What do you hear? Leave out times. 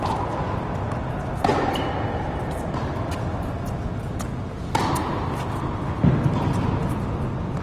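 Tennis ball struck back and forth by rackets in a rally on an indoor hard court.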